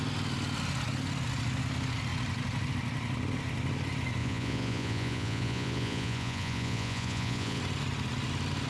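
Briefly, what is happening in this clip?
KTM adventure motorcycles' V-twin engines running at low revs as the bikes ride slow, tight turning circles on gravel. The engine note is steady, with only slight rises and falls.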